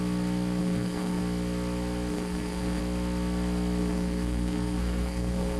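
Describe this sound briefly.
Steady electrical mains hum: a constant buzz of 60 Hz and its overtones, unchanging throughout.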